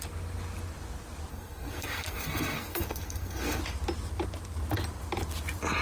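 Small metallic clicks and scrapes of a hex key working a set screw on an RC car's gear housing, with handling noise between. One sharp click about three seconds in is the loudest, and another comes about two seconds later.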